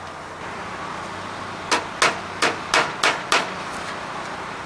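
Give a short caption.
Hammer driving a nail through aluminum fascia: a single sharp tap and a few light clicks.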